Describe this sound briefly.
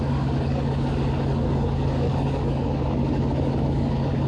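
Robinson R44 helicopter's piston engine and rotors running steadily in flight, heard from inside the cabin as a loud, even low hum.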